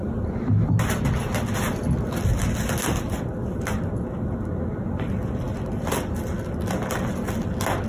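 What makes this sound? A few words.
plastic bag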